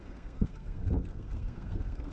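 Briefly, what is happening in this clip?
Mountain bike being ridden on a trail: tyre noise and frequent knocks and rattles from the bike over uneven ground, with wind rumbling on the microphone.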